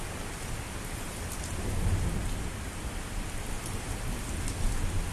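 Steady rain hissing, with low thunder rumbling under it that swells about one and a half seconds in and again near the end.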